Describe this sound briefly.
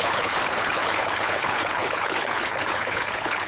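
Audience applauding.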